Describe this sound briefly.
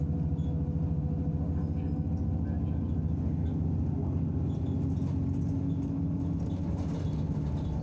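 Ride noise inside a NABI 45C-LFW city bus under way: a steady drone from the engine and driveline with road rumble, a faint whine that slowly drifts in pitch, and light intermittent rattles.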